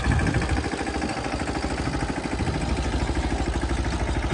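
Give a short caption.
Mahindra Yuvraj 215 NXT mini tractor's single-cylinder diesel engine running steadily under load while it drives a Mahindra rotavator through the soil.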